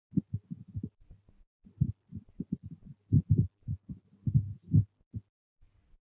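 A quick, irregular run of faint, dull taps and thuds of fingers working a MacBook, picked up through the laptop's body. They are heaviest in the second half and stop shortly before the end.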